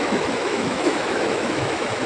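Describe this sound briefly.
Steady rushing of a mountain stream's white water pouring over rocks into a pool.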